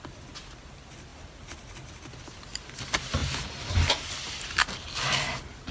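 Spiral-bound Bible being handled and turned on a table: quiet at first, then a few light clicks and short paper rustles in the second half.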